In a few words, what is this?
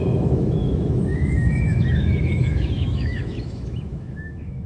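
airplane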